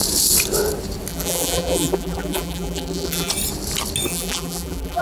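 Close-up chewing and mouth sounds of someone eating, with a few light clinks of a metal fork against a plate in the middle and a sharp click near the end.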